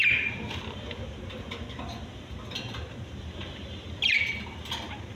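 A small yellow parrot gives two short, sharp chirps about four seconds apart, the first right at the start, with faint ticks between them.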